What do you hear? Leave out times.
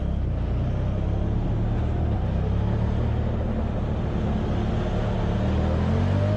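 Honda Talon side-by-side's turbocharged engine running as it drives a rough dirt trail.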